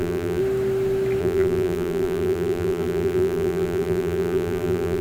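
A steady hum at a single mid pitch over faint background noise.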